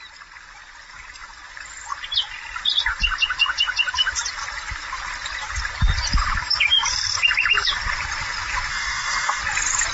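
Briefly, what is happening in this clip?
Birds chirping and singing, with short trills and calls over a faint steady hiss.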